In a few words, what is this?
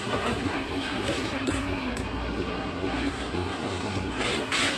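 plastic bag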